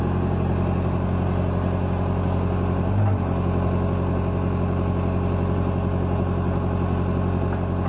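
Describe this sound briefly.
JCB 214E backhoe's Perkins 1000-series diesel engine running steadily.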